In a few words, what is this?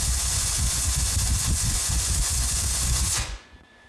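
MIG welder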